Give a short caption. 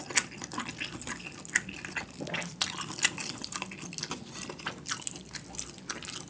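Close-miked eating sounds: a spoon scooping rice mixed with budae-jjigae stew from a ceramic bowl, and wet chewing with many small sticky clicks and smacks throughout.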